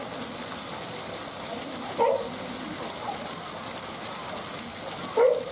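Water gushing steadily into a pool, with California sea lions barking over it: one short bark about two seconds in and a quick run of barks near the end.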